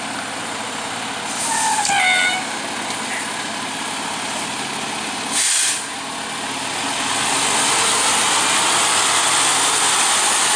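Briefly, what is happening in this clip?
A Pierce fire engine's diesel engine runs steadily, with a regular beeping over it for the first part.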